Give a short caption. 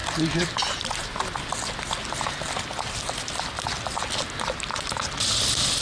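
Wet squelching and clicking of a wooden spoon stirring and mashing chopped tomato salsa in an earthenware bowl.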